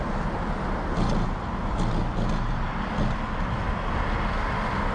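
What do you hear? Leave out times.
Street traffic with cars passing, heard from a bicycle riding along the road, under a steady low rumble and with scattered short clicks and knocks.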